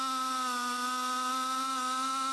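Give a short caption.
Stihl MS 880 chainsaw, a big single-cylinder two-stroke, running at full throttle in a long milling rip through a red oak log: a faint, steady high buzz.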